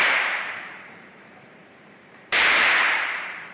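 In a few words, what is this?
gunshot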